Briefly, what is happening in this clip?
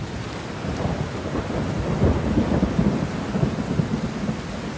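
Thunderstorm ambience: steady rain with rolling thunder.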